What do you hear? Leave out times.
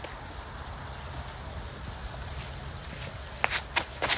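Steady wind rumble on the microphone.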